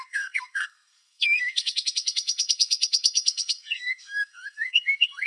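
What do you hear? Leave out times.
White-rumped shama (black-tailed murai batu) singing vigorously and almost without pause.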